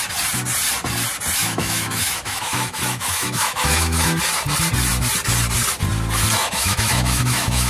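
Hand sanding block rubbing back and forth along a balsa wing's leading edge in quick, even strokes, about three a second, rounding it off; the strokes stop abruptly near the end.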